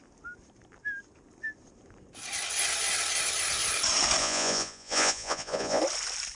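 Hand-crank ice auger grinding and scraping through clear ice, starting about two seconds in, loud and rough. Near the end it breaks into a few knocks and uneven scraping.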